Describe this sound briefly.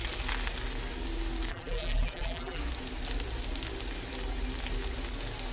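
Stir-fried noodles sizzling in an iron kadai while a wooden spatula tosses them, with many small scrapes and clicks against the pan over a steady low hum.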